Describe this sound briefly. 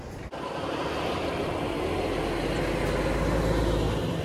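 Heavy road traffic: diesel trucks, including a tractor-trailer pulling an empty container chassis, along with cars and a bus passing through an intersection with engine rumble and tyre noise. The rumble swells as big trucks go by, and the sound changes abruptly several times.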